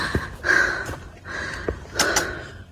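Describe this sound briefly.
A hiker breathing hard from climbing a steep, rocky trail: a quick series of puffing breaths, with a few light clicks of footsteps on rock.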